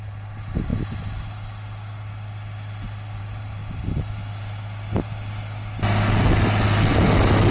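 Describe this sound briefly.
John Deere 3140 tractor's six-cylinder diesel engine running hard under the heavy load of ploughing, with a steady low hum.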